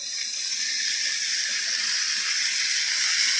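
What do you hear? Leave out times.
Canned fish in tomato sauce hitting hot oil in an aluminium mess tin on a portable gas stove and sizzling, starting suddenly and slowly dying down.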